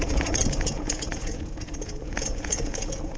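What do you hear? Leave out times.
Electric BMX bike ridden fast over a rough dirt-and-gravel trail: a steady electric motor whine under the constant rattle of the bike over the loose surface, with a few heavy low thumps at intervals.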